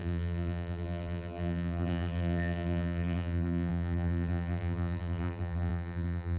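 Tram car running along the track, heard from inside the passenger cabin: a steady low rumble of the wheels and running gear.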